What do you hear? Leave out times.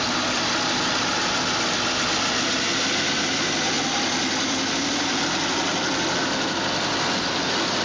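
Victorian Railways T class diesel-electric locomotives running at the head of a grain train, a loud, steady engine drone under a heavy hiss.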